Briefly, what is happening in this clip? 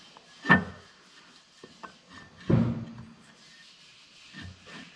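A few metal clinks and knocks from a churn drill's shaft-mounted clutch being turned by hand on the main shaft to line up its lock-pin hole. The loudest.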